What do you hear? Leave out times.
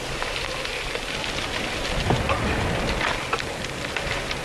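Bicycle tyres rolling fast over a leaf-strewn dirt forest trail.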